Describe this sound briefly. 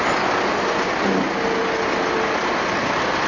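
Diesel engine of a Peterbilt tractor-trailer running as the truck drives slowly closer, under a steady, even noise.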